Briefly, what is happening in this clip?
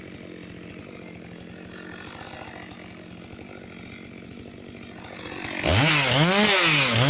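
Two-stroke chainsaw revving up and down in quick repeated bursts, as when limbing a felled tree.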